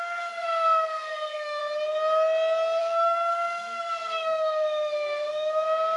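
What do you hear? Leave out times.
Federal Signal 2001-130 rotating outdoor warning siren sounding a fast wail.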